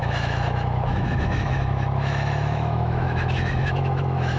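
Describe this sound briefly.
Yamaha MT-09's three-cylinder engine running steadily on the move.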